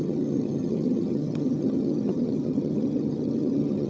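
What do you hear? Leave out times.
A steady low rumbling noise, unchanging throughout, with a few faint clicks.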